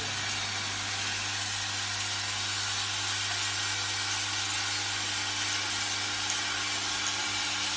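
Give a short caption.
Automatic bolt-and-washer assembly machine running, with M8x40 bolts rattling and clattering continuously in its vibratory bowl feeder and feed tracks over a steady low hum.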